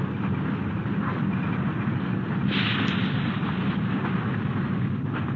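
A steady low rumble with a thin hiss above it, with a couple of faint brief crackles.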